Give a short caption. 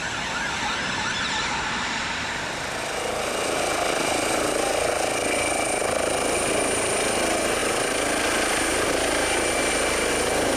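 An emergency vehicle siren.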